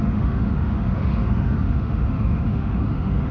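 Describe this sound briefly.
Running noise heard inside a car of an E6 series Shinkansen travelling on the line: a steady low rumble of wheels and bogies on the track.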